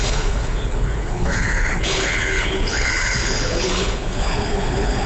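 Crow cawing, three caws in quick succession between about one and a half and three and a half seconds in. A light clink near the end, a metal spoon against the jam bowl.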